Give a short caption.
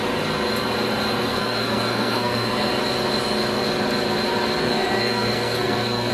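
TM-26120G centre lathe running under cut, a tool turning down the outside diameter of a steel hollow bar: steady machining noise with a high, steady whine.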